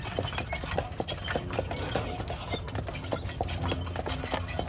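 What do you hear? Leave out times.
A pair of carriage horses walking on a packed dirt trail, their hooves clip-clopping in an uneven run of sharp knocks.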